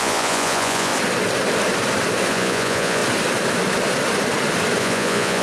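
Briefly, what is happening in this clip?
Fast stream rushing over rocks.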